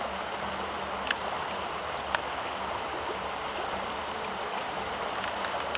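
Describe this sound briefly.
Steady rushing outdoor ambience, an even hiss like running water, with a few faint bird chirps and occasional small clicks.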